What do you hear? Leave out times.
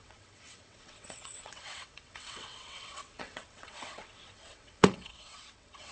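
A pet brush drawn through a cat's fur in repeated soft strokes.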